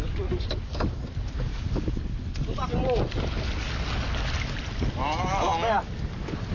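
Wind buffeting the microphone in a loud, steady low rumble while a small wooden boat is paddled on choppy water, with a few short knocks and splashes. Two brief voice calls break in, around three and five seconds in.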